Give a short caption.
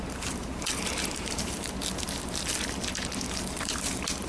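Close-miked eating of fried chicken: scattered crunchy bites and chewing clicks.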